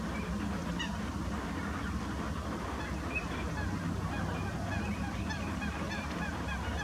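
A flock of Eurasian teal calling: a continuous chorus of many short, high calls, busier in the second half, over a low steady rumble. Two brief ticks stand out, about half a second in and again about three seconds in.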